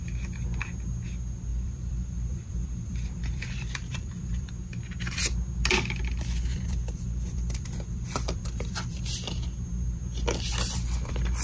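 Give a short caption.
Packaging being torn and peeled open by hand. Two long stretches of tearing and rustling are broken up by sharp clicks and taps of handling.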